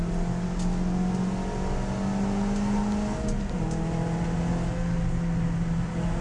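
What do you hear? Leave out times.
Suzuki Swift track car's engine heard from inside the cabin under hard driving. The revs climb slowly.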